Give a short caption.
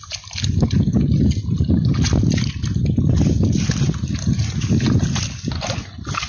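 Hands squeezing and mashing banana fruit and peels in water in a metal basin.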